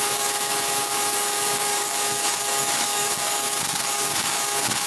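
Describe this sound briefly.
Simoniz 1800 PSI electric pressure washer running, its motor and pump humming steadily under the hiss of the water jet blasting concrete.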